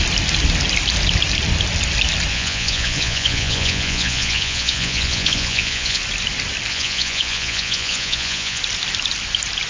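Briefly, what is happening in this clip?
Gentle rain falling on a lake, with a steady hiss and many fine drop ticks.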